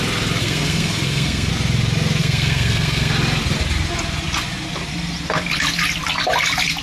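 Water splashing and sloshing in a plastic basin, with a few sharp knocks of plastic toys from about four and a half seconds in, over a steady low hum.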